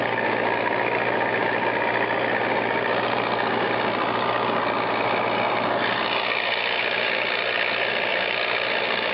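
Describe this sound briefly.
SK-5 Niva combine harvester running steadily under load while cutting buckwheat into windrows, its engine and header machinery heard loud from the cab.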